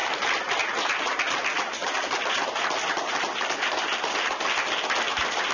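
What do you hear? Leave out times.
Audience clapping loudly, a dense patter of many hands close to the microphone, keeping up evenly throughout.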